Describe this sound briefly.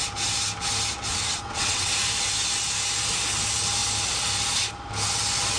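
CO2 laser cutter cutting 4 mm wood.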